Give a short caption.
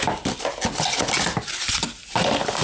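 Cardboard box and plastic packaging being handled. Irregular rustling, scraping and small knocks as the contents are pulled out.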